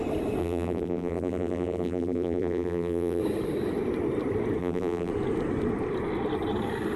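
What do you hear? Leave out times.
Steady muffled rumble of swimming-pool water heard through an underwater microphone, with faint bubbling and gurgling from air released under water.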